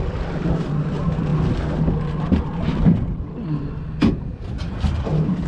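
Boat engine idling with a steady low hum and some wind noise. A few sharp knocks come in the middle, the loudest about two and a half seconds in and another about four seconds in.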